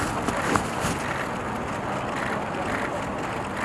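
Steady outdoor hiss of a wet, rainy street with faint voices underneath, and a single sharp click about three-quarters of a second in.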